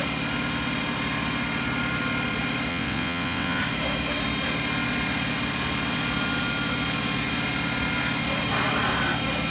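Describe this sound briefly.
CNC milling machine running steadily: a constant low hum with several steady whining tones above it.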